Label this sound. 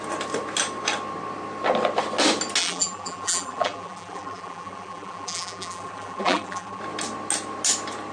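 power drill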